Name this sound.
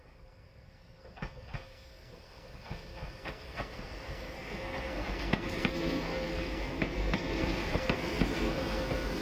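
train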